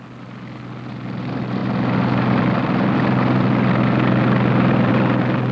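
A steady engine drone fades in over about two seconds and then holds: a low hum with a rushing noise above it.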